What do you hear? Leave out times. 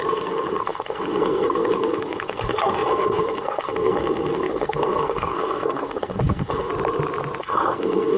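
Muffled underwater water noise: gurgling and sloshing around a camera held below the surface, swelling and fading unevenly, with occasional sharp knocks.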